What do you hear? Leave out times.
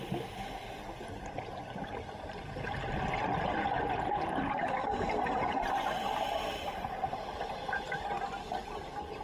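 Scuba regulator exhalations heard underwater.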